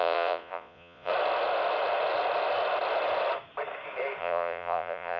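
FM radio static from a handheld transceiver receiving the ISS repeater downlink: a short burst of hiss, then about two seconds of steady loud hiss as the noisy signal opens the squelch. After that a weak voice comes through the noise and a call sign begins near the end.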